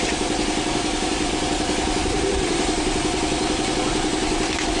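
Air compressor for spray-painting running steadily: a low, continuous mechanical drone with a fast even pulse.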